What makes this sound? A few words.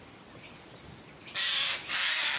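crow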